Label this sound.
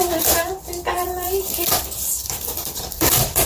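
packing material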